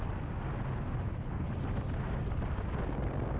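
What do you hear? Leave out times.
Steady wind rush and low rumble on the microphone of a cruiser motorcycle cruising at a constant speed, with no gear changes or revving.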